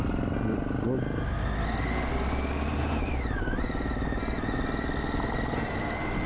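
Triumph Tiger 800's three-cylinder engine running under way, heard from the rider's seat. Its pitch rises gradually, dips sharply about halfway through, then holds steady.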